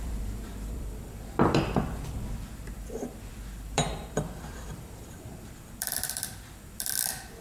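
Hardened steel parallels clinking and knocking as they are set down and shifted on a wooden bench. Near the end come two short runs of rapid clicks from a micrometer's ratchet thimble closing on a parallel, then a couple of single clicks.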